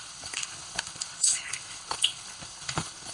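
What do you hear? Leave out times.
Green plastic fork stirring and scooping chicken casserole in a plastic microwave bowl. It makes faint, scattered clicks and scrapes.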